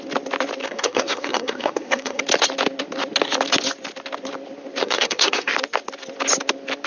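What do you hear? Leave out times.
Boots crunching on snow as a person walks and steps about, in many irregular crisp steps, over a faint steady hum.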